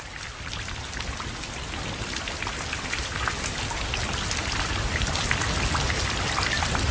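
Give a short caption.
Rain falling, a soft hiss with the patter of many drops, slowly swelling from faint.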